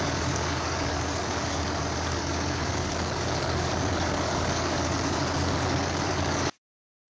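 Steady engine and road drone inside a truck cab, with a strong low hum, as the truck descends a mountain downgrade at about 45 mph. The sound cuts off suddenly about six seconds in.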